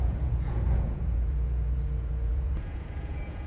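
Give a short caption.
A vehicle engine running with a steady low rumble.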